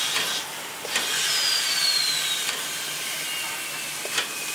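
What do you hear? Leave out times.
Class 64 steam tank locomotive 64 518 hissing steam.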